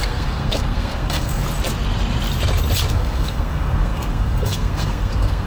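Street ambience: a steady low rumble of traffic, with scattered sharp clicks and taps and one heavier thump about two and a half seconds in.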